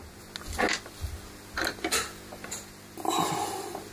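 A few light, sharp clicks and taps as a tablet circuit board is handled in the fingers, about four of them in the first two and a half seconds. A short hum follows about three seconds in.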